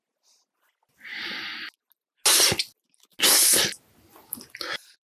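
A person sneezing twice, two loud sharp bursts about a second apart, after a quieter breathy sound.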